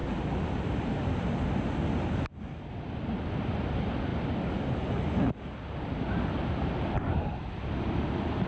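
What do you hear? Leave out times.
Fast floodwater rushing over rocks in a swollen river: a steady, loud wash of water, with wind buffeting the microphone. The sound shifts abruptly a few times.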